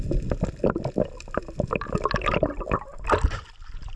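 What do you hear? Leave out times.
Water sloshing and gurgling.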